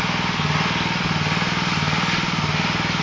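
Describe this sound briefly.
Small petrol engine of water-well boring equipment running steadily.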